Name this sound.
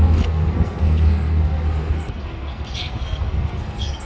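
car engine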